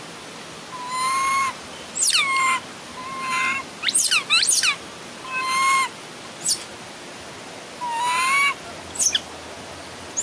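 Baby long-tailed macaque crying: a string of short, high-pitched calls about once a second, some sliding sharply down in pitch.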